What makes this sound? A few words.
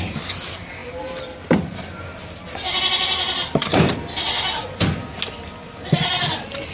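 goat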